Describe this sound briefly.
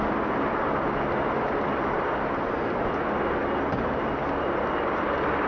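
Steady city-street background noise: a low, even hum of distant traffic.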